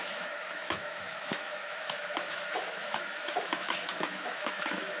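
Irregular sharp clicks and light taps from hands handling a doll and its hair close to the microphone, a dozen or more and coming faster in the second half, over a steady hiss.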